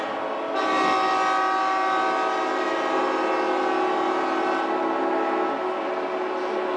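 Many yacht and boat horns sounding at once, a loud unbroken chorus of steady tones at many different pitches, dipping briefly just under half a second in and then swelling again. It is a mass horn salute, every vessel in the harbour blowing together in celebration.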